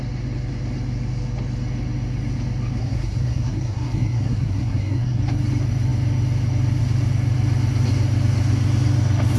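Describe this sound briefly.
A freight train rolling past with steady wheel-on-rail noise.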